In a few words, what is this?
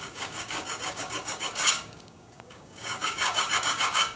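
file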